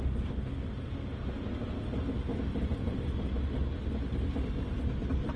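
Daihatsu Mira kei car heard from inside its cabin while drifting on PVC rings fitted over the rear tyres: engine running steadily under a continuous rumble of road and tyre noise.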